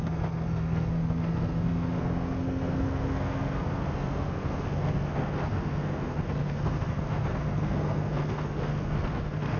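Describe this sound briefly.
Yamaha FZ-09's three-cylinder engine running steadily at cruising speed on the open road, with wind rushing over the microphone.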